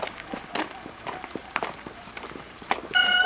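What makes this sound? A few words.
rooster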